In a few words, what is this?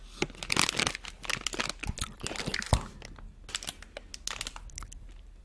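plastic bag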